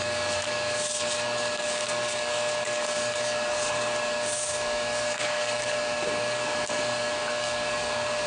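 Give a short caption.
Steady electrical hum with a high whine, with a few soft clicks and taps from paper being folded and written on with a marker.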